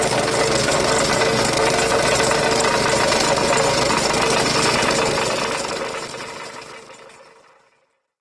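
Vibratory plate compactor running steadily as it is worked over a fresh asphalt patch, its small engine and vibrating plate giving a constant droning hum; the sound fades away over the last few seconds.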